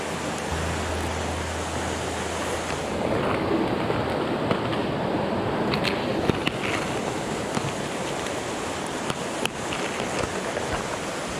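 Shallow mountain stream rushing steadily over rocks. From about three seconds in, hands and a sleeve rub close to the microphone, muffling it, with a few small clicks.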